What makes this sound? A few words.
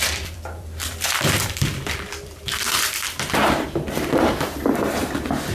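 plastic cover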